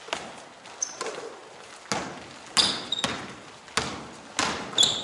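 A basketball bouncing on an indoor gym floor during a pickup game, about eight thumps at uneven spacing that echo in the hall. A few short high squeaks of sneakers on the court come with the loudest thumps, about three seconds in and near the end.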